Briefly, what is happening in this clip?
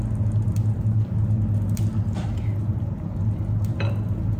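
Cooked rice being fluffed with a utensil in its pot: soft squishing with a few sharp clicks of the utensil against the pot, over a steady low hum.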